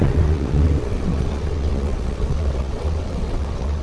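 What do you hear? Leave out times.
Wind buffeting the microphone over the low road and engine rumble of a moving Renault Oroch 2.0 pickup.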